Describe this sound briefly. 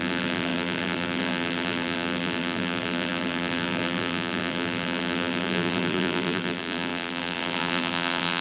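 A radio-controlled model jet's small turbine engine running on the ground, with a loud high whine.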